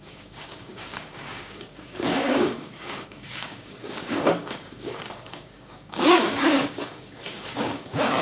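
Zippers on a laptop backpack being pulled, four louder rasping runs about two seconds apart with lighter scratching between.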